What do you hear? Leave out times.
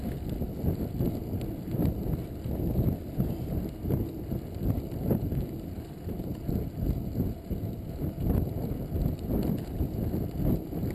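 Full-suspension mountain bike rolling over a gravel road: tyres crunching, the bike rattling over bumps in a fast, uneven patter, with a few sharper knocks, heard through a GoPro Hero2 with wind buffeting its microphone.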